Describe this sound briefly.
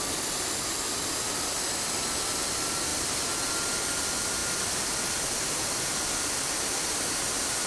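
Home-built centrifugal-compressor gas turbine (turbojet) running at about 60,000 rpm: a loud, steady rushing roar with a high turbine whine. The whine rises slowly in pitch.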